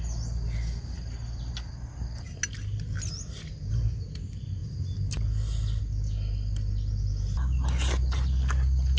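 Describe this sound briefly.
A person eating soup: a metal spoon clicking now and then against a ceramic bowl, with soft chewing.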